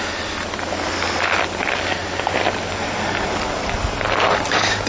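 A few faint, short scuffs over a steady low hum, with a voice starting right at the end.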